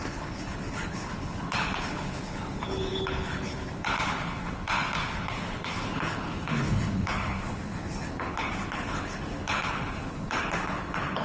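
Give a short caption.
Chalk writing on a chalkboard: a string of irregular, sharp taps and short strokes as a line of words is written by hand.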